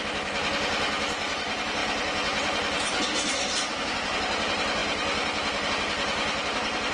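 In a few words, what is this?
excavator engine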